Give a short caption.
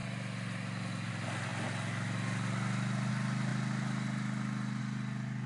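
Polaris Sportsman XP 850 ATV's parallel-twin four-stroke engine running hard as the quad churns through shallow river water, with the hiss of spray.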